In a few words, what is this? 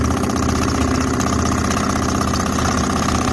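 model steam engine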